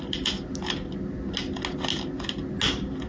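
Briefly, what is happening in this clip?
Lock pick raking the pins of a Kwikset deadbolt's cylinder: small irregular metallic clicks.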